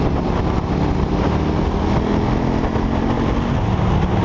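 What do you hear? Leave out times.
KTM 1290 Super Duke R's 1301 cc V-twin running under way at a steady cruise, its pitch holding mostly level with a few slow rises and falls as the throttle changes, over steady wind rush on the microphone.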